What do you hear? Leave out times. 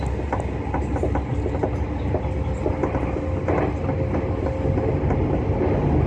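Öresundståg electric multiple unit heard from inside the carriage while running through a tunnel: a steady rumble of wheels and running gear on the rails, with occasional short clicks.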